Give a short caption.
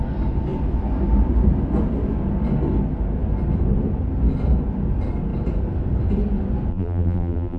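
Tram running on its rails.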